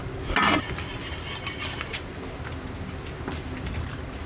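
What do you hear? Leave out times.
Scattered clinks and knocks of clay bowls and steel spoons and pots as several people eat.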